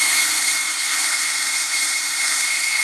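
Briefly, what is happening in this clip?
Handheld hair dryer running steadily, a rush of air with a steady whine on top, as it blow-dries WD-40 sprayed on a decal on a chrome truck bumper.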